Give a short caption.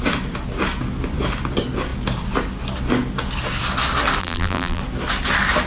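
Shaved ice being crunched and chewed, with a plastic spoon scraping and clicking in it: a steady stream of small crisp crackles and crunches over a steady low hum.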